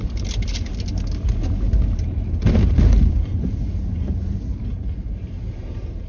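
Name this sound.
car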